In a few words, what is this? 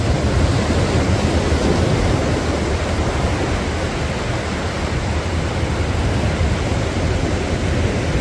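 ocean surf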